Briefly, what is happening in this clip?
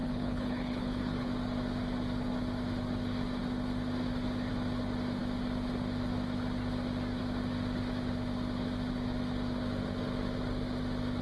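Cirrus SR22's 310-horsepower six-cylinder engine and propeller running steadily in flight at a constant pitch, heard from inside the cockpit.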